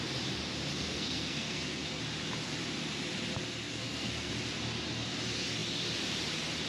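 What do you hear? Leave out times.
City street ambience.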